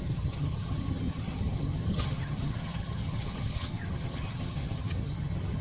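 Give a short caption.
Outdoor ambience.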